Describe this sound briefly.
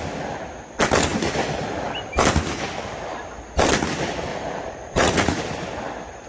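Multi-shot consumer fireworks cake firing shot after shot, about ten shots in all.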